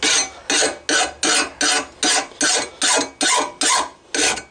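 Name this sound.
file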